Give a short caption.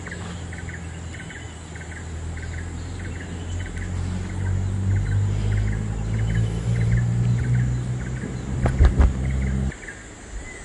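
Insects calling in the orchard.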